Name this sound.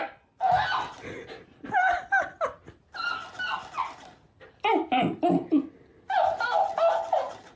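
dog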